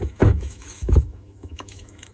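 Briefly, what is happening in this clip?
Knocks and clicks of the Makita UD2500 shredder's motor parts being handled: the steel armature shaft knocking about inside the stator.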